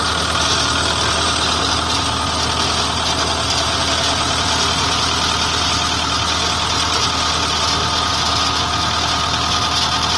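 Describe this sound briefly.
Komatsu backhoe's diesel engine idling steadily.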